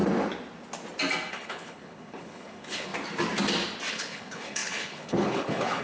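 Handling noise from a car wiring loom on its metal dashboard frame being moved and set down on a wooden workbench: a few clunks and rattles of metal, wires and plastic connectors, with a sharp knock about five seconds in.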